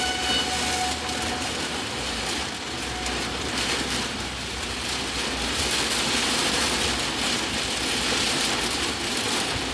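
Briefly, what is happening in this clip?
Cabin noise of a car on the move in heavy rain: a steady low rumble under the hiss of rain and wet tyres.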